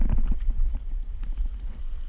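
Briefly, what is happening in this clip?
Wind rumbling steadily on the microphone.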